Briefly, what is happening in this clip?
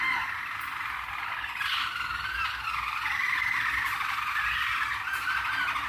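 Caged finches singing and chirping, a continuous twittering warble with a few sharp clicks.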